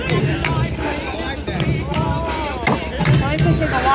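Cornhole bags hitting a wooden cornhole board: several short, sharp knocks, the loudest about three seconds in. Voices talk faintly in the background.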